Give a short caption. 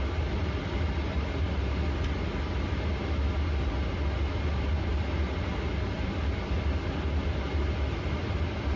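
Steady flight-deck noise of a Boeing 777 taxiing slowly in to its stand with the engines at idle: a constant deep rumble with a faint steady high whine over it.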